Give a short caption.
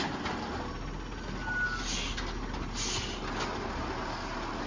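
Natural-gas refuse truck with an Amrep automated side-loader at work.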